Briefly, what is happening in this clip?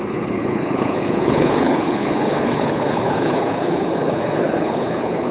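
Go-kart engines running around the circuit, rising and falling in pitch as the karts accelerate and brake.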